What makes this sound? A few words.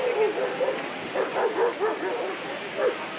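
dog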